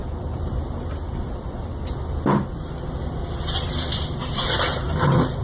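A single sharp knock of a hand tool being set down, then crinkling of brown packing paper as pliers are dug out of it, with a few light clunks, over a steady low hum.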